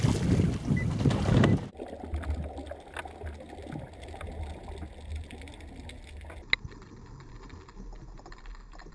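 Water splashing and rushing at the surface as a diver enters the sea, cutting off suddenly about one and a half seconds in to the muffled hush of underwater sound with a low rumble. A single sharp click about six and a half seconds in.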